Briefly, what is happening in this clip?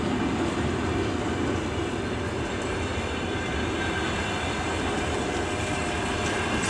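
Passenger coaches of a locomotive-hauled train rolling past close by, with a steady rumble and clatter of the wheels on the rails.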